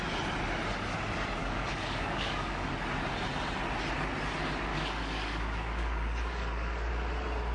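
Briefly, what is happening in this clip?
A coach bus's engine and passing road traffic.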